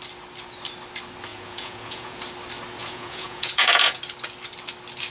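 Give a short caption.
Small metal bracket parts and bolts clinking and clicking against the steel vise on a drill press's XY table as they are fitted.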